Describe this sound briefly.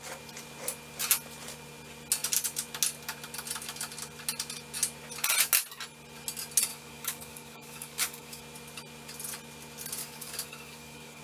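Steel wrenches and bolts clinking and clicking irregularly against steel as the runway of a four-post car lift is bolted to its crossmember.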